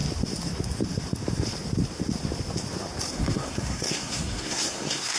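Footsteps on a dirt trail covered in fallen leaves: irregular low thuds of walking, with occasional crunchy, crackling rustles.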